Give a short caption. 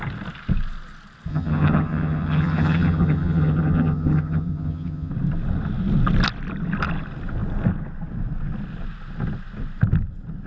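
Small waves washing and draining over a shingle beach around a sea kayak at the water's edge, with wind rumbling on the microphone and scattered knocks and clatters of the boat and pebbles.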